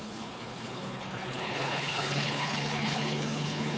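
Street traffic with a motor vehicle passing: a low engine hum that grows louder through the second half and peaks near the end.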